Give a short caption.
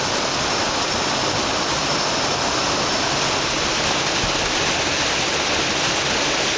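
Mountain stream flowing, a steady, even murmur and rush of water.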